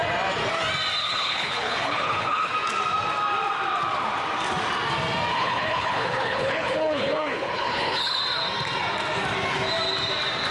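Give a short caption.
Indistinct chatter and calls from many overlapping voices in a large, echoing gymnasium, with balls bouncing on the hardwood floor.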